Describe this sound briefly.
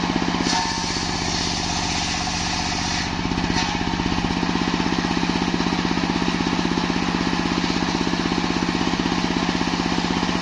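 Stationary engine running steadily and driving a circular-saw sawmill while the blade rips lengthwise through a log, the high cutting noise getting louder and softer in stretches as the wood is fed through.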